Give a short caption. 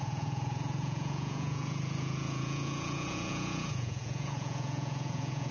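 Motorcycle engine of a Philippine tricycle running under way.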